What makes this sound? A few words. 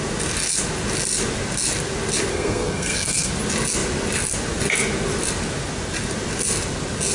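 safety razor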